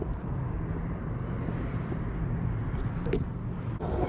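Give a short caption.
Pro scooter wheels rolling on concrete, a steady rumble.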